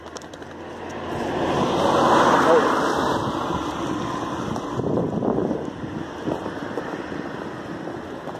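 A car passing by on the road: tyre and engine noise swells to a peak about two and a half seconds in, then fades away.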